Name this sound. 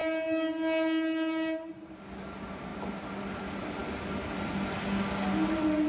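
train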